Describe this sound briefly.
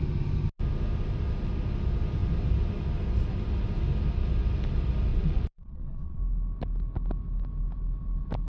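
Steady low rumble of a passenger train running, heard from inside the carriage, broken by a few brief dropouts.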